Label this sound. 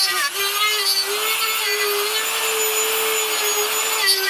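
router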